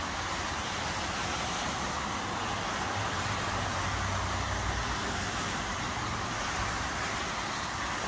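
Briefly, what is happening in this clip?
Steady freeway traffic: cars and trucks passing below on rain-wet pavement, with tyre hiss over a low engine rumble.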